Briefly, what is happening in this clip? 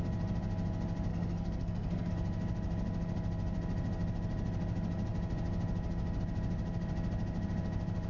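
Helicopter in flight, heard from inside the cockpit: a steady drone of the engine and main rotor, with several constant whining tones over it.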